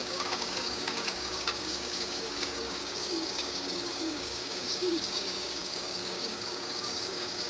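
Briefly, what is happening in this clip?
A steady hiss with a low hum under it throughout, and a few sharp plastic clicks and knocks from a toy vehicle being handled on a tile floor.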